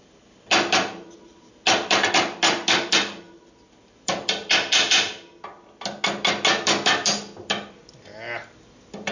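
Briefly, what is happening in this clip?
Hammer tapping on metal at a motorcycle swing-arm pivot, driving a part into place. It comes in about nine short bursts of quick, light blows.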